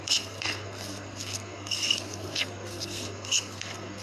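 Metal fork scraping and clicking against a plate while mashing and mixing chopped boiled egg with mayonnaise, in short irregular strokes.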